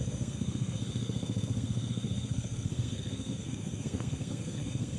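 A steady low engine-like rumble made of rapid pulses, with insects chirping faintly in a repeating pattern over it.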